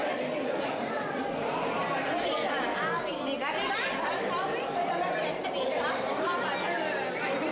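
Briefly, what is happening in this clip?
Many people talking at once: steady, overlapping chatter of a gathered crowd in a large room.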